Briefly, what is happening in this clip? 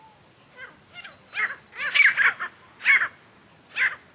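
Grey francolins calling: scattered short calls.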